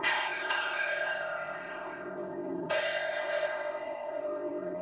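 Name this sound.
church bells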